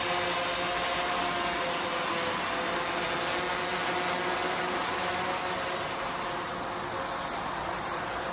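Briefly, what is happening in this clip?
DJI Phantom 4 Pro quadcopter flying, its propellers and motors giving a steady multi-pitched whine over a rushing hiss.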